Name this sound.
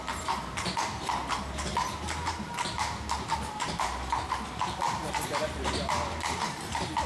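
horse hooves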